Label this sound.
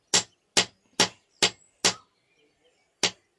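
hammer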